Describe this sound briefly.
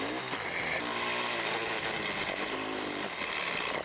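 Vintage Honda motorcycle engine revving up and down as the bike is ridden hard over rough grass, its pitch rising and falling again and again, over a steady rushing noise.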